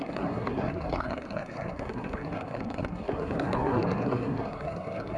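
Wind rushing over the microphone and tyre rumble from an electric bike riding on a paved path, with a faint steady hum and scattered light rattles.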